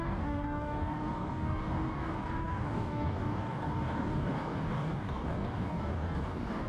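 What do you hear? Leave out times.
Kawasaki Ninja H2's supercharged inline-four accelerating through the gears, over heavy wind rush.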